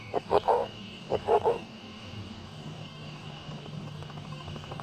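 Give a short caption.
Frogs calling in short, rapidly pulsed croaks.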